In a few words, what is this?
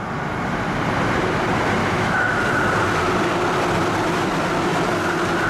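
train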